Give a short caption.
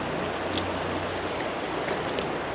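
Steady rush of flowing river water.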